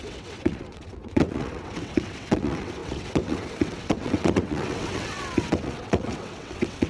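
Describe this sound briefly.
Fireworks display.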